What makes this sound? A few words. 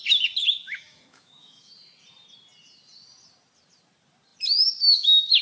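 songbird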